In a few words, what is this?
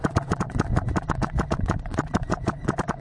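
paintball marker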